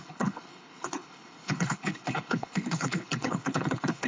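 Typing on a computer keyboard: a couple of single keystrokes, a brief pause, then a quick run of keystrokes as a username and password are entered.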